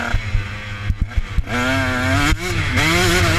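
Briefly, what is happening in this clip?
Motocross dirt bike engine revving up and down as the throttle is worked on the track, with a steady low wind rumble on the helmet-mounted microphone.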